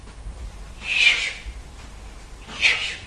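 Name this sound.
scythe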